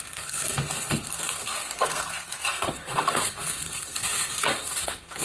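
Rustling and crinkling of a cardboard box insert and the figure's paper wrapping as an action figure is worked out of its packaging, with a few sharp clicks and knocks of handling.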